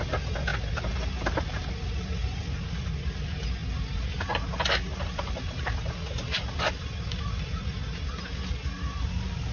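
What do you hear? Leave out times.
Scattered metallic clinks and knocks of hand tools and a lower control arm being fitted to the subframe.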